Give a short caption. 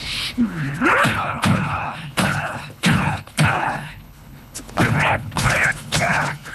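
A man pounding an automated teller machine with his fist: a series of hard bangs, about seven loud ones, with angry yelling and grunts between the blows.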